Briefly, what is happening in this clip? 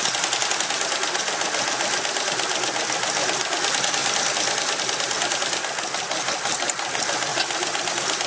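Richpeace roll-to-roll embroidery machine running, its needle head and sequin attachment stitching sequins onto fabric with a fast, steady mechanical clatter.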